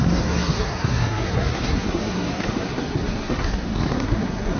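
Sea surf washing up the beach, foaming water close by, with wind buffeting the microphone in an uneven low rumble.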